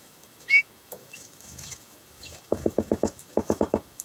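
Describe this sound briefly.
Great spotted woodpecker pecking at food on a wooden platform feeder.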